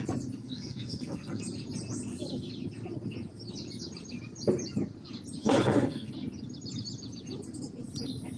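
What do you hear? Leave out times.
Songbirds chirping and singing.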